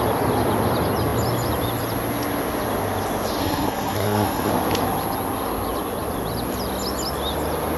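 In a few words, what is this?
tram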